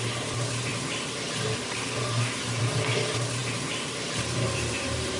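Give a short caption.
Overhead rain shower head running.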